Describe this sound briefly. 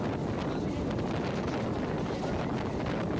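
EMU local train running at speed, heard from on board: a loud, steady rumble with wind buffeting the microphone.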